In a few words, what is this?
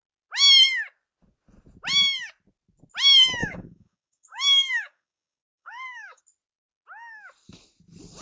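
kitten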